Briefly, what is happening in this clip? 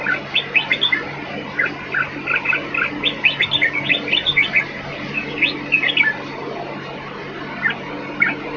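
Red-vented bulbuls calling: a run of short, high chirps in quick clusters.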